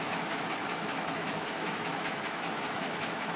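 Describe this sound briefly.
Steady rushing background noise, like a fan or hiss.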